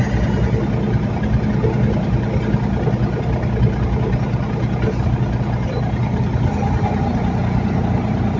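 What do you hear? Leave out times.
Tractor-trailer's diesel engine idling steadily, heard from inside the cab while the truck sits in stopped traffic.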